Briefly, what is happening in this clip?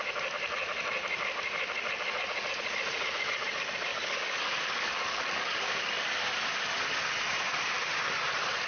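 O-scale model of the Norfolk & Western J-class 611 steam locomotive running on three-rail track. Its wheels and motor make a steady mechanical run.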